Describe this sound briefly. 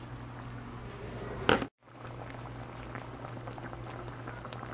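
Chicken pieces stewing in gravy in a skillet, the liquid bubbling and popping steadily at a boil.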